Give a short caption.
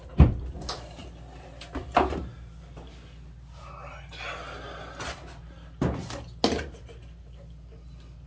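Knocks and clunks of hands working on a Maytag dryer's control console while its timer is replaced.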